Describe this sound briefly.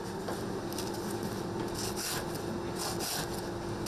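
Bread knife sawing through loaves of bread in short rasping strokes, over a steady machine hum.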